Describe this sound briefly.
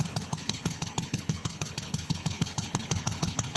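Royal Enfield Bullet 350's air-cooled long-stroke single-cylinder four-stroke engine running through an aftermarket silencer, each firing heard as a separate exhaust beat.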